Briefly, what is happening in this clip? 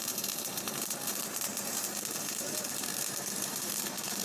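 Stick-welding arc crackling steadily as a rod electrode burns along a steel plate.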